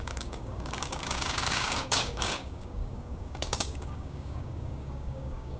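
A self-adhesive pearl sticker strip being peeled off its clear plastic backing sheet: a crackling, ticking rip that grows louder for about a second, then a few sharp clicks.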